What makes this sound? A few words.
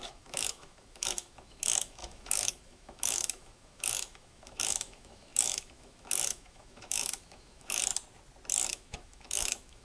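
ratchet wrench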